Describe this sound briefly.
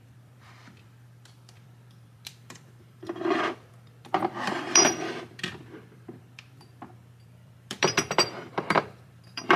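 Plastic and glass bottles and jars being picked up, shifted and set down on a cabinet shelf: scattered light knocks and clinks with a few short scrapes, over a faint steady low hum.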